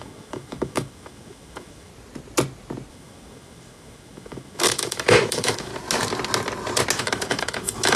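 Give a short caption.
A knife blade cutting and scraping through a stiff clear plastic clamshell blister pack, the plastic crinkling and cracking.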